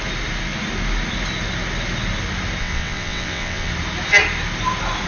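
Steady low rumble of background noise, with a short vocal sound just before the end.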